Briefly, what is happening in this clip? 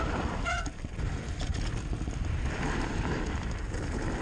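Mountain bike running fast downhill on a dirt and stony trail: wind rushing over the microphone, tyres on loose ground and the bike rattling over bumps.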